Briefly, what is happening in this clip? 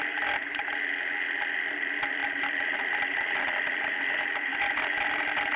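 Motorcycle engine running steadily at cruising speed, mixed with wind and road noise.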